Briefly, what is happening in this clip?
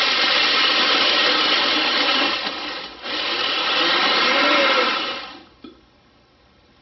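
Countertop blender crushing ice in a cocktail, with a tamper held down in the jar.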